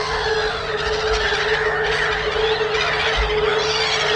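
A chorus of waterbirds calling over one another, many short rising and falling calls at once, from a flock of northern lapwings and black-headed gulls on a fish-pond flat. A steady low hum runs underneath.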